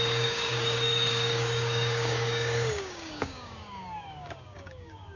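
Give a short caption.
Shark UltraCyclone handheld vacuum running steadily with a high motor whine as it sucks over car carpet.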